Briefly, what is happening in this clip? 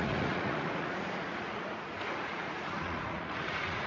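Ice hockey game sounds in an arena.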